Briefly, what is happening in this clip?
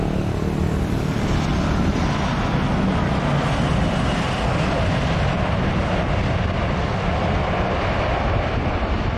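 Airbus A320 jet airliner coming in to land, its jet engine and air noise a steady rushing that grows louder as it nears.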